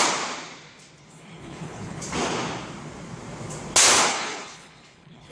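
Two 12-gauge shotgun shots about four seconds apart, each a sharp bang that rings out and fades in the echo of an indoor range.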